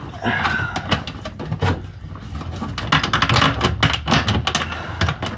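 Irregular plastic clicks and rattles from a 1999 Chevrolet Blazer's plastic steering column shroud (clamshell) being worked loose by hand, coming thickest a little past the middle.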